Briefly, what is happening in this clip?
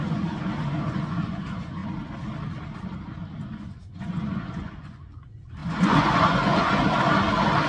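Paint-spinner turntable motor spinning an acrylic pour canvas, running with a steady whir.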